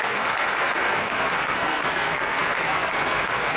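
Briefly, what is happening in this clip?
Concert audience applauding steadily, a dense, unbroken clatter of many hands clapping.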